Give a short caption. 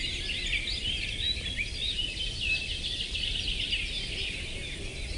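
Chorus of many forest songbirds chirping and singing at once, with a steady high hiss underneath.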